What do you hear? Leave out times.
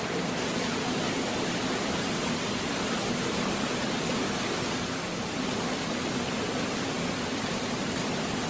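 Steady rain falling on wet stone paving, rocks and foliage: an even hiss.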